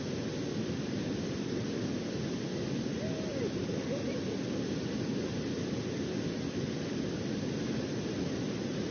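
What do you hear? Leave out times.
Waterfall pouring into its plunge pool: a steady, unbroken rush of falling water with a deep, full tone.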